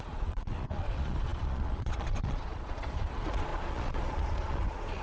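Wind rush and rumble on the action camera's microphone as a road bike rides fast along the street.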